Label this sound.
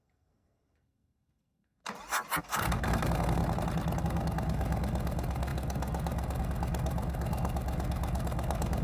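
motorcycle engine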